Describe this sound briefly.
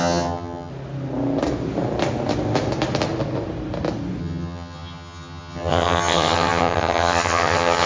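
Modified Japanese performance car engines revving hard and accelerating away, one car after another, beginning with a Mazda RX-7's twin-rotor rotary. The engine note climbs and falls in repeated sweeps, with sharp crackles and pops from the exhausts between revs.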